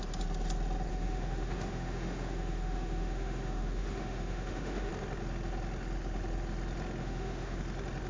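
Small boat's engine running steadily at low speed, an even drone with no change in pitch.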